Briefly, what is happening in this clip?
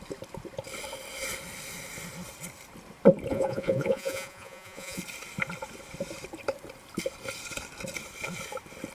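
Water gurgling and sloshing around a camera held underwater, muffled by its housing, with scattered irregular clicks and knocks.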